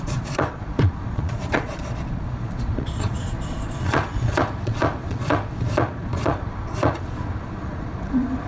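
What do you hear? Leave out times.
Chef's knife dicing cucumber on a wooden cutting board: single chops.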